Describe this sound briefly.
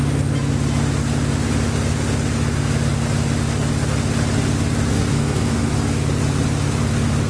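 Towing motorboat's engine running steadily at speed, a constant low hum, under a continuous rush of water and wind noise.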